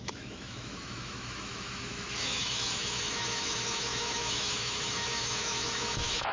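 Portable air-powered angle grinder clicked on and spinning up with a rising whine, then grinding a metal bar with a loud steady hiss for about four seconds, cutting off abruptly near the end.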